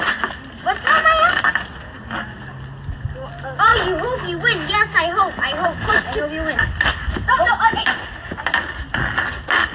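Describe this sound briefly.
Children's voices calling out during a street-hockey game, with frequent sharp clacks of hockey sticks and a ball hitting the asphalt.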